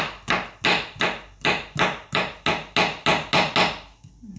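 Kitchen knife chopping garlic on a wooden cutting board: quick, even knocks, about three or four a second, stopping about four seconds in.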